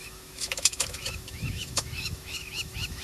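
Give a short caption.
Birds calling.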